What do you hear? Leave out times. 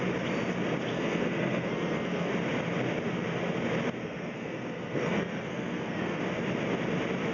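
Steady rushing and rumbling of a Boeing 767 on final approach with gear down and flaps 30, heard inside the cockpit: airflow over the airframe mixed with engine noise.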